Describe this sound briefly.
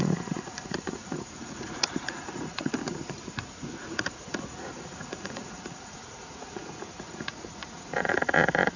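Crickets chirping in a steady, high-pitched rapid trill, with scattered clicks and short rustles over it.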